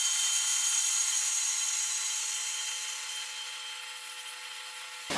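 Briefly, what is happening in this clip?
REX Mantis 180WA band saw cutting through a square steel tube on its automatic feed, with the load set to medium.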